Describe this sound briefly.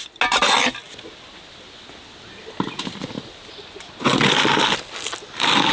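Long-handled metal rake scraping over the clay floor of a wood-fired mud oven, dragging out the glowing embers to clear it for baking bread. It goes as a run of irregular scraping strokes.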